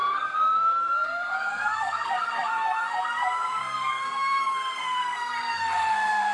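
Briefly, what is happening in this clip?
Several fire engine sirens sounding at once.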